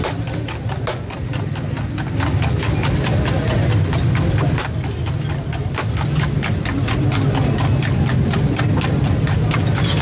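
Eggs being beaten by hand in a steel bowl: the utensil clicks rapidly and unevenly against the metal, over a steady low hum.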